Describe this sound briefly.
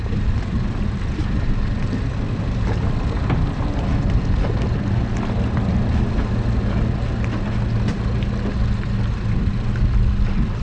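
Motorboat engine running steadily, a low hum, with occasional clicks and knocks.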